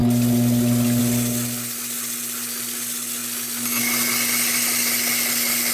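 Stained-glass grinder with a water-fed diamond bit running with a steady hum. About three and a half seconds in, a hiss with a thin high whine joins as a piece of glass is pressed against the wet bit.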